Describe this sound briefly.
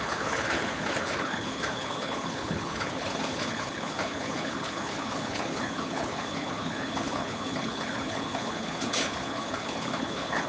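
Clay brick making machine running with a continuous mechanical rattle and a faint steady high whine. Occasional sharp knocks stand out above it.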